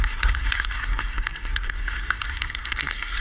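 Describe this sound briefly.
Orange 223 downhill mountain bike ridden fast over rough, rocky ground, heard from a helmet camera: steady wind rush on the microphone with constant rattling and sharp knocks from the bike.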